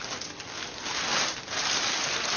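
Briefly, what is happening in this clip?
Clear plastic packaging bag crinkling and rustling as it is handled and a wig is pulled out of it.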